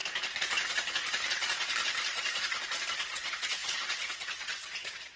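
Ice rattling inside a metal cocktail shaker as it is shaken hard: a fast, steady rattle that dies away near the end.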